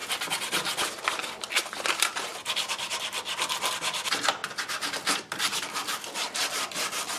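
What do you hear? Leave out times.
Sandpaper rubbed by hand back and forth over a wooden part of an old hand brace: steady dry scratching of rough sanding.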